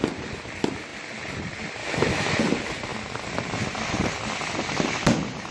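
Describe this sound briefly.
Aerial fireworks and firecrackers going off: many irregular bangs of varying loudness, with stretches of crackling from bursting stars.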